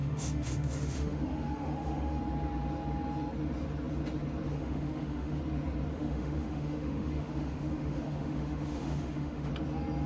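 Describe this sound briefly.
Cafe work sounds: a steady appliance hum with scattered clicks, taps and scrapes of handling, busiest in the first two-thirds.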